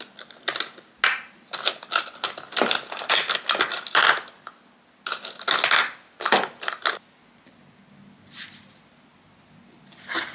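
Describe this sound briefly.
Plastic pens clattering and rattling against each other as a hand rummages through a clear acrylic pen holder.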